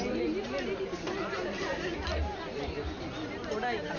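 Crowd chatter: many people talking at once, with several voices overlapping. A brief low rumble comes a little after two seconds in.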